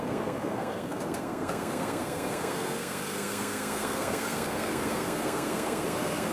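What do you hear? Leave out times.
Bajaj Pulsar RS 200 motorcycle's single-cylinder engine running on the road, mixed with heavy wind rushing over a helmet-mounted camera's microphone.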